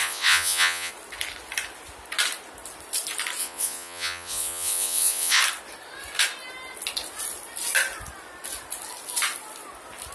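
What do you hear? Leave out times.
Toffee wrappers crinkling in short, irregular bursts as they are unwrapped by hand.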